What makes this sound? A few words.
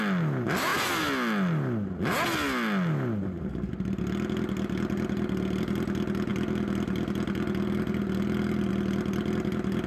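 motorcycle engine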